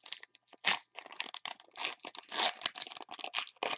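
Foil trading-card pack wrapper being torn open and crinkled by hand: a run of irregular crackles and rustles, with a louder crackle about half a second in.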